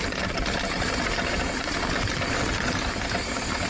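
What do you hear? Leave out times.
Raw action-camera audio of a mountain bike riding a dirt trail: steady rolling noise of knobby tyres on dirt and stones.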